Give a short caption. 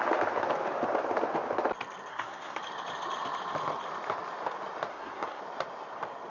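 Model trains running on the layout's track, with a rapid clatter of wheels clicking over the rail joints.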